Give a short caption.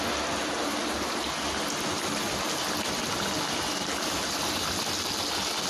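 Dough pieces sizzling as they deep-fry in hot oil in a steel pan.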